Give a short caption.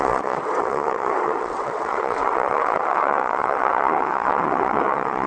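F-16 fighter jet in a display flight.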